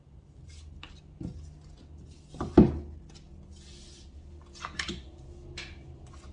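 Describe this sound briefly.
Tarot cards being drawn from a hand-held deck and laid down one after another on a table: a scattered series of light snaps, slides and taps.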